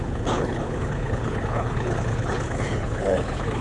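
A steady low engine rumble, like an idling motor, with faint voices in the background.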